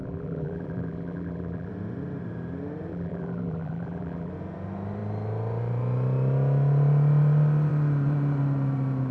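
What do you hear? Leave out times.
Motorcycle engines riding in a group, led by the Suzuki GSX-R600's inline-four.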